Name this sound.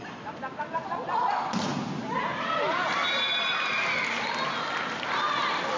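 volleyball crowd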